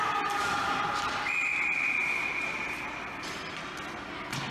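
A referee's whistle blown once and held for about a second and a half, a steady high tone.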